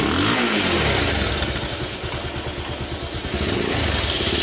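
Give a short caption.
Bajaj Pulsar 220F's single-cylinder engine idling and being revved in about six short throttle blips, each rising and falling in pitch.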